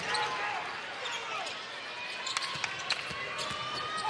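A basketball bouncing on a hardwood court, a few sharp bounces in the second half, over the steady murmur of an arena crowd and distant voices.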